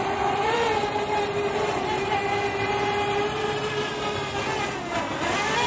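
Parrot Bebop quadcopter's propellers whining overhead as it comes down to land: a steady pitched hum that wavers slightly, dipping in pitch and rising again near the end.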